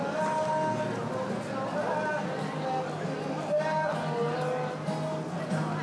Singer, guitar, people, markets, food
9 September 2010, 17:18